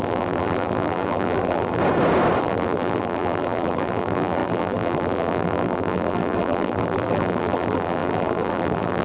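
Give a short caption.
Steady rushing noise of a Parrot Disco fixed-wing drone in fast cruising flight: airflow with the electric pusher motor running.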